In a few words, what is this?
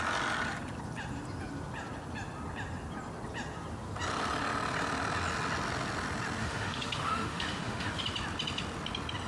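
waterfowl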